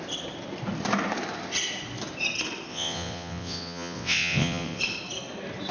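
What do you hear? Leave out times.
Squash rally.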